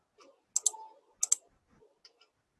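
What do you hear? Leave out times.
Computer mouse clicking.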